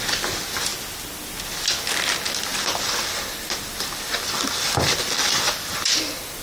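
A cat rolling and pawing on a pair of swimming trunks: soft fabric rustling with scattered light clicks, and one sharp click near the end.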